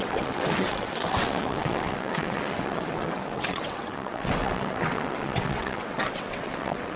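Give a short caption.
Fast river water rushing over rocks, heard close and loud, with frequent rustles and knocks of clothing and gear rubbing near the microphone.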